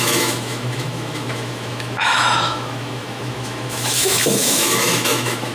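Water sucked up through a drinking straw in noisy sips, with a sudden sharp breath between them.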